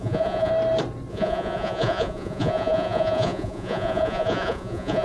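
Datacard CD800 ID card printer running its cleaning-card cycle: the card transport motor whirs in about five short runs of just under a second each, each ending in a click, as it drives the cleaning card through the printer several times.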